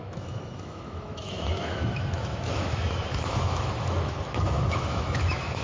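Badminton rally: a handful of sharp racket hits on the shuttlecock, roughly a second apart, with players' feet thudding on the court floor. It starts about a second in.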